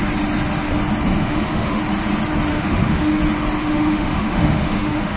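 Steady running noise of a moving road vehicle heard from on board: rushing wind and road noise under a steady low engine hum.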